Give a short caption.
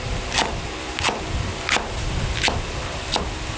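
Knife chopping on a cutting board in an even rhythm.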